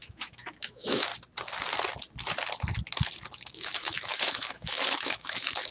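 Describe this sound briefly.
Glossy plastic wrapping crinkling and rustling as a package is handled and unwrapped.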